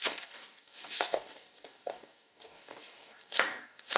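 Kitchen knife chopping green onions and then a white onion on a wooden cutting board. The strikes are separate and uneven, about one every half to one second, and the two near the end are the loudest.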